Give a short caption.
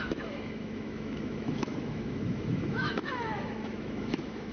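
Tennis rally on grass.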